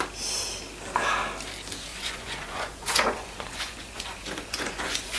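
Large glossy pages of a photo book being handled and turned over: soft paper rustles, with a sharper rustle about two and a half seconds in as a page flips.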